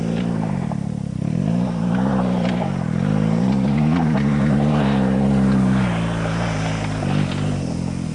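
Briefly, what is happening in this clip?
BMW R 1250 GS boxer-twin engine revving up and down as the motorcycle is ridden off-road, its pitch rising and falling several times.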